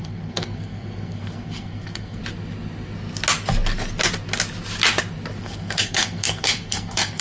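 Scissors cutting through a stiff clear plastic blister pack: after a quiet stretch, a run of sharp, irregular snips and cracks of the plastic begins about three seconds in, two or three a second.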